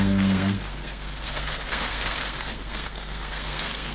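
A man's voice holding a short "mmm" hum of hesitation for under a second at the start. After it comes only a steady background hiss with a low, even hum.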